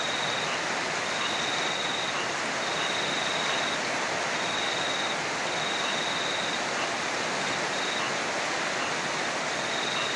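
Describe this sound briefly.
Heavy rain falling steadily, an even rushing hiss with no thunder.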